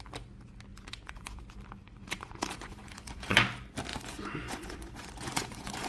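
Thin clear plastic bag crinkling in irregular crackles as a chrome-plated model-kit sprue is worked out of it, with one louder crackle about three and a half seconds in.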